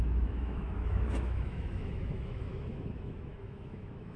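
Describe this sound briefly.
Road traffic on a busy city avenue heard from a rooftop above.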